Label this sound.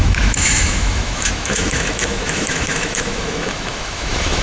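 rain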